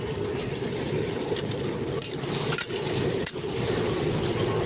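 Steady roar of a gas cooking burner under a wok, with a low hum and a few sharp clicks scattered through.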